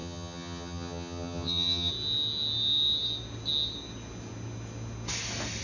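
Door-closing warning buzzer on a JR Shikoku 7200 series train: one steady high tone about one and a half seconds in lasting under two seconds, then a short second beep. Near the end comes a loud burst of air hiss as the door mechanism acts to close the doors, over the standing train's steady low hum.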